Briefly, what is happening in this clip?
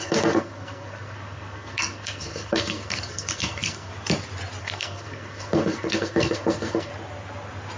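A pencil worked rapidly against an aluminium drink can's pull-tab, making quick runs of clicks and scrapes in three bursts.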